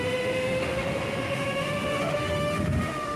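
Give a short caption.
Leaperkim Lynx electric unicycle's motor whining under hard acceleration.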